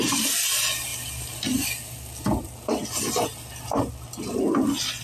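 Wooden spoon stirring whole black urad lentils and mutton frying in oil in a pot. The oil sizzles, swelling about half a second in, and the spoon knocks against the pot several times.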